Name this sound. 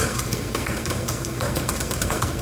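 clicking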